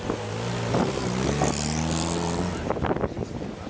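A classic car's engine pulling away at low speed, its note rising about a second in, then holding steady before dying away just before three seconds in. Crowd voices follow near the end.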